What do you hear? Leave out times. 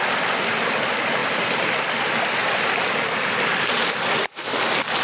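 Steady storm rain falling, an even, unbroken hiss.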